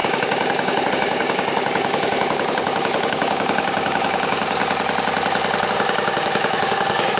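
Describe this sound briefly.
NGH GF38 38cc four-stroke petrol engine on a model aircraft running with its propeller spinning, on its first run-in on a 25:1 fuel-oil mix.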